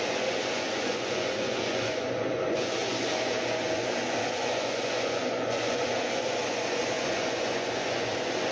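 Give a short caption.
Drum floor sander running steadily on a wooden floor: a constant motor hum over the loud grinding hiss of the abrasive drum, the hiss dropping away briefly a few times.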